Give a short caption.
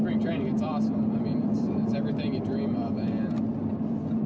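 Steady engine and road drone of a moving car, heard from inside the cabin, with a constant low hum running evenly throughout.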